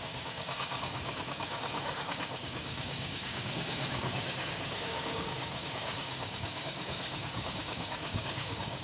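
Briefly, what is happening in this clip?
Passenger train running at speed, heard from an open coach doorway: a steady rush of wheels on rail and passing air, with a constant high-pitched hiss over it.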